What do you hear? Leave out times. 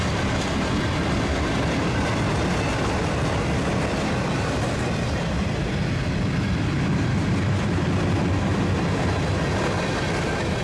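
Mixed freight train's tank cars and flatcars rolling past: a steady, loud running noise of steel wheels on the rails.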